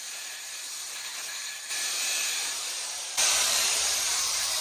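DeWalt rotary buffer spinning a foam pad with compound over clear-coated paint: a steady whirring rush. It gets louder about one and a half seconds in and again, more sharply, about three seconds in, then slowly fades.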